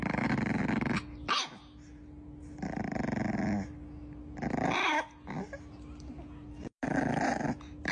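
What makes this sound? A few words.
dog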